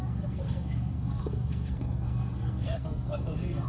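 A steady low rumble runs under faint, distant voices talking.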